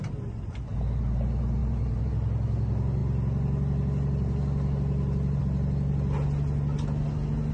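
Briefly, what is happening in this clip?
Peterbilt semi-truck's diesel engine running under load, heard inside the cab as a steady low drone.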